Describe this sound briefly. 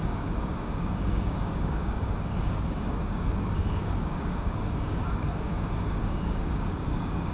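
Electric suburban train standing at a station platform: the steady low hum and rumble of the carriage's equipment heard from inside.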